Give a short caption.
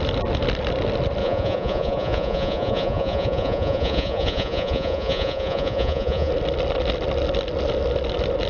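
Steady wind rush on the microphone of a handlebar-mounted action camera on a road bike moving at speed.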